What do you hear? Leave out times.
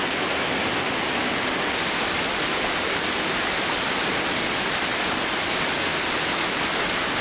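Steady rush of a mountain stream tumbling over rocks, a constant hiss of water.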